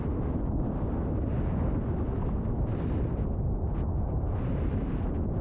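Strong wind buffeting the camera's microphone, a steady loud rumble, over the rush of water along the hulls of a Formula 18 catamaran sailing fast.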